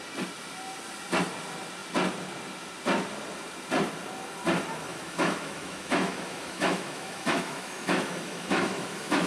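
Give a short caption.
Steam locomotive exhaust beats as it pulls away under steam.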